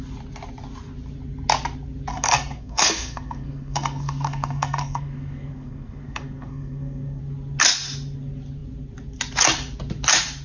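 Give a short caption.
Action of an AR-15-style rifle in .350 Legend worked by hand as rounds are cycled from a Duramag magazine.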